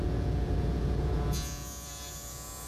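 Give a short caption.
Table saw running with a dado blade, a steady motor hum.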